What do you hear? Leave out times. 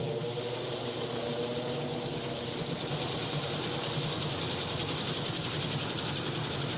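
Brastemp Baby BLK20 washing machine spinning a soaked rug in its spin cycle.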